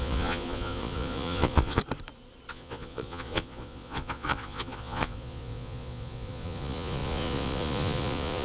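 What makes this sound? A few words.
honeybees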